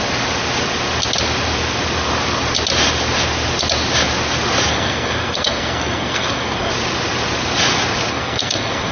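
Computer mouse clicking five times, each click a quick pair of sharp ticks, about one to three seconds apart, over a faint low hum.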